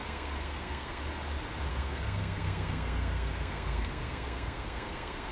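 Low, uneven rumble with a faint hiss, swelling a little in the middle, and two faint ticks.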